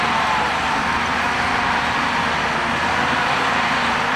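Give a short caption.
Shantui crawler bulldozer's diesel engine running steadily as the machine works, pushing earth.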